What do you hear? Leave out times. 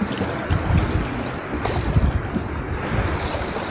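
Small sea waves lapping and washing over shallow rocks at the water's edge.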